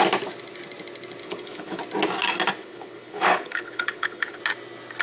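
Plastic project box being opened and handled by hand: irregular clicks, scrapes and rattles of the plastic case and the circuit board inside it.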